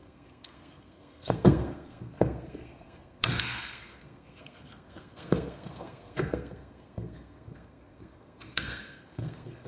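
An antique wooden plow plane being handled and set down on a workbench: a scattering of separate wooden knocks, clicks and short scrapes, the loudest and sharpest about three and a half seconds in.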